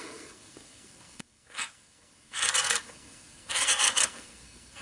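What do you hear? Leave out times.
A few light clicks.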